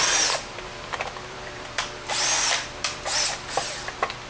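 Drill/driver set to its lowest torque setting driving screws into the trolling motor head, running in three short bursts, each a whine that rises and falls. Short clicks between the bursts, the sharpest near the end.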